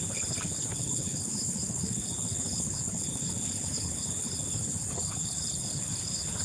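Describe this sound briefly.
Night chorus of crickets and other insects chirping.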